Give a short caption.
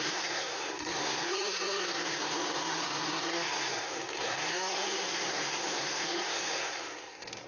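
Two-stroke chainsaw held at full throttle while cutting limbs off a horse chestnut tree.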